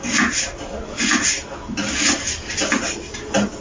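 Kitchen knife chopping onion on a wooden cutting board: a series of chops, roughly one a second.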